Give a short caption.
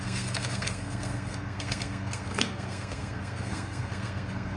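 Scattered light taps, clicks and paper rustles from hands handling paper items on a desk, a few sharper ones standing out, over a steady low hum.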